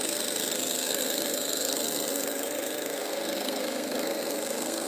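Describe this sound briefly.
A steady mechanical hum from a small motor, running evenly at a low level with several held tones.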